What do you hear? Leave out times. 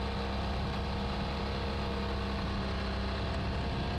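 Ural Gear Up sidecar motorcycle's air-cooled boxer-twin engine running steadily on the move, heard from on board.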